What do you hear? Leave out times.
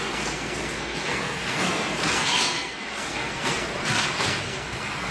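Automatic sausage weighing and packing line running: a steady machine din with frequent clanks and clicks from conveyors and a vertical bagging machine.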